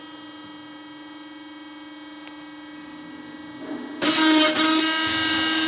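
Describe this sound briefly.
Puffed rice cake popping machine running: a steady humming tone throughout.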